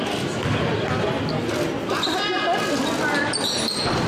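A basketball bounced on a hardwood gym floor by a free-throw shooter, two sharp bounces about half a second and a second in, over steady gym crowd chatter.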